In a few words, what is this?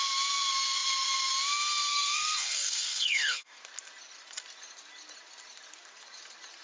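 orbital sander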